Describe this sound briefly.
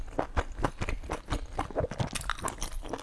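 Chewing and biting into large pan-fried dumplings: a dense run of short, sharp, wet clicks of the mouth and food.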